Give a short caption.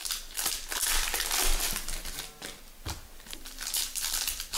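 Foil wrappers of 2020 Panini Select baseball card packs crinkling and tearing as the packs are ripped open by hand, in repeated spells of rustling.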